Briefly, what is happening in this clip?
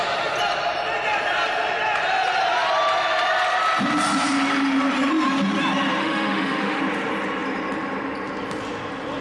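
Live basketball game sound in a large hall.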